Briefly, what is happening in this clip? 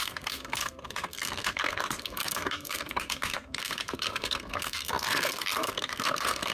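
Clear plastic bag crinkling in the hands as a small doll is worked out of it: a dense run of quick, sharp crackles.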